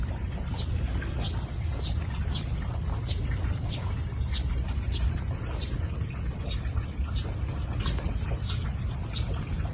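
Rain falling, with a bird repeating a short high chirp over and over, about every half second.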